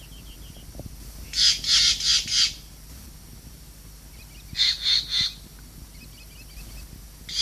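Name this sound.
jay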